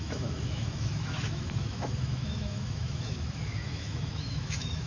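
Outdoor ambience: a steady high-pitched insect drone over a low rumble, with a few scattered light clicks.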